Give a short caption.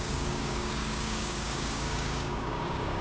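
City street traffic: vehicle engines running with steady road noise.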